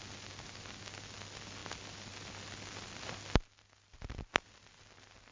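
Steady background hiss with a low hum, the noise floor of a silent film transfer. About three and a half seconds in, a sharp click cuts the hiss off. A few fainter clicks and pops follow over a much quieter floor.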